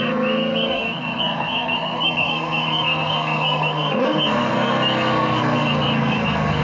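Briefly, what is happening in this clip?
1999 Camaro SS's 6.0-litre iron-block V8, with ported L92 heads and a custom-grind cam, accelerating hard: its note climbs in pitch through several rises while the car is further off and coming toward the listener.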